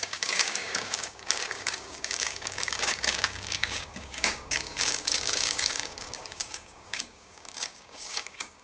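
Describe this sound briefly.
Clear plastic wrapping crinkling and rustling in irregular crackles as game cards and a cardboard token sheet are pulled out of it and handled.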